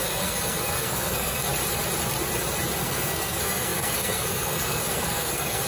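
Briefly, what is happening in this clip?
Industrial meat washing machine running: water churned by air bubbles and spray in the wash tank, with its pumps and conveyor making a steady mechanical noise.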